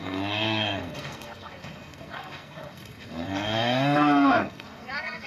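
A cow mooing twice: a call of about a second, then a longer, louder one about three and a half seconds in, each rising and falling in pitch.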